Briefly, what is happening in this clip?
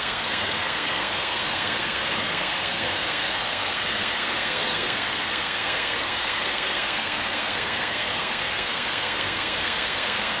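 Burgsmüller L5.4 thread-whirling head cutting the flights of a screw element: a steady hissing rush.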